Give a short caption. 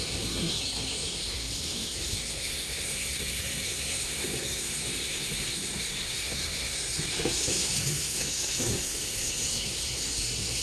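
Steam locomotive 65894, an LNER J27 0-6-0, hissing steam steadily over a low rumble.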